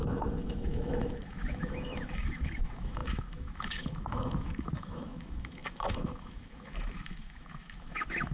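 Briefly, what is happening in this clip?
Muffled underwater noise heard through a camera housing as a spearfisher swims with fins.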